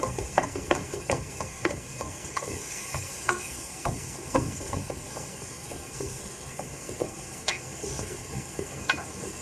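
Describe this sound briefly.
Wooden spatula stirring and breaking up tomatoes frying in oil in a metal saucepan: irregular knocks and scrapes of the spatula against the pan over a steady sizzle.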